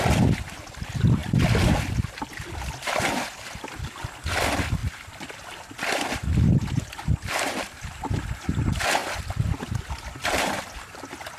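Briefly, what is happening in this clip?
Muddy water being bailed by hand with a plastic bucket.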